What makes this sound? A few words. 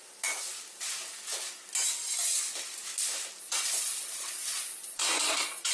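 spatula stirring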